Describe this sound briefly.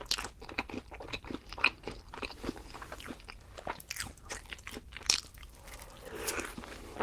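Close-miked eating of crunchy fried food: steady bites, crunching and chewing.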